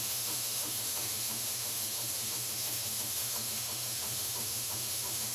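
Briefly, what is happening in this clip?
Ground beef sizzling steadily in a frying pan, with a few sharp knocks from seasoning shakers and a utensil.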